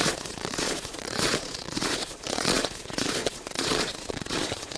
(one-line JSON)
{"title": "Green Ln, Malton, UK - walking on frozen snow and ice ...", "date": "2019-02-03 08:50:00", "description": "walking on frozen snow and ice ... parabolic ...", "latitude": "54.12", "longitude": "-0.56", "altitude": "89", "timezone": "Europe/London"}